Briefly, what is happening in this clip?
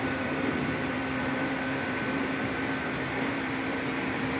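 Traction motors of a JR 205 series electric multiple unit's motor car (MoHa 205-235) whining as the train runs, heard from inside the car over the rumble of wheels on the rails. The whine's pitch climbs slowly as the train picks up speed.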